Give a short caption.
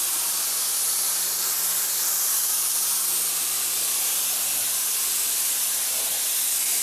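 PAXCESS 2150 PSI electric pressure washer spraying at high power: a steady hiss of the water jet striking wooden deck boards.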